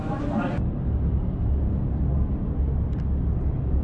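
Chatter at a busy indoor taco counter, cut off abruptly under a second in and replaced by a low steady outdoor rumble, with a couple of faint clicks about three seconds in.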